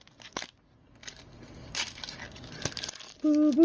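Foil wrapper of a trading card pack crinkling and tearing as it is ripped open by hand. Near the end a drawn-out voice, held on one slowly wavering pitch, comes in louder than the wrapper.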